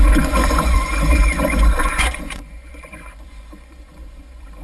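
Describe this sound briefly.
Water rushing and splashing against a fishing kayak's hull as a hooked tarpon tows it, with wind rumbling on the microphone.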